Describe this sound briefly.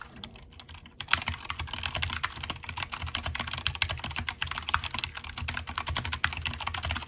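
Fast, continuous typing on an RK61 60% mechanical keyboard fitted with PBT Cherry-profile keycaps.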